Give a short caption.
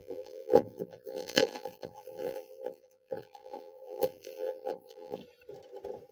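Monofilament handline being hauled in hand over hand over the side of an outrigger boat.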